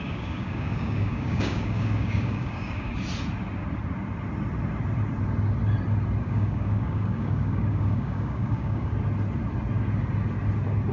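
Steady low drone of jet aircraft on the apron, heard through the terminal glass. Near the end an airport public-address chime of a few notes stepping upward begins.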